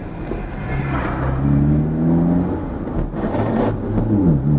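Car engine heard from inside the cabin while driving, over steady low road rumble. The revs climb about two seconds in, then drop quickly about four seconds in and settle.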